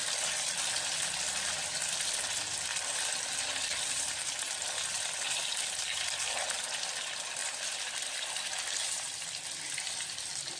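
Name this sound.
deep frying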